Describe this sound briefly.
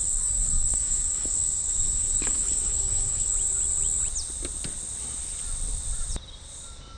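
Insects chirring in a steady high-pitched drone over a low rumble of wind.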